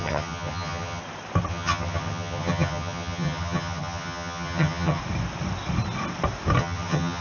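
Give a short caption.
An aluminium motorcycle crankcase half being lowered and worked by hand onto its mating half. There are a couple of light clicks.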